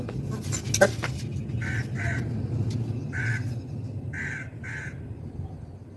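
Crows cawing repeatedly in short calls, often two in quick succession, over a steady low rumble. A sharp knock sounds about half a second in.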